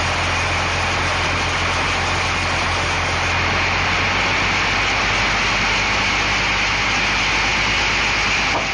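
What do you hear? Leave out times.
Large band sawmill running: a steady motor hum under the hiss of the band blade and carriage machinery as the log is worked.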